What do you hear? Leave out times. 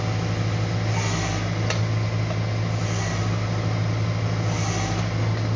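Kubota tractor-backhoe's diesel engine running at a steady speed, with several short hissing sounds scattered through it.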